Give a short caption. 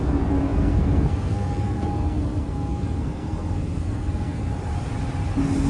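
Car ferry's engines running with a steady low drone and a constant hum, mixed with the rush of water along the hull.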